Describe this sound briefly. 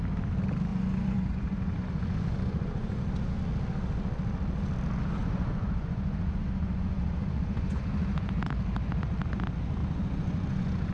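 Small scooter engine idling with a steady low drone, picked up through the camera's makeshift mount on the scooter itself, so the engine's vibration comes through strongly.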